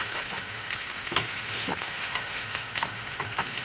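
Egg frying in oil in a nonstick pan, sizzling steadily, with a few short scrapes and taps of a spatula against the pan as the egg is cut in half and turned.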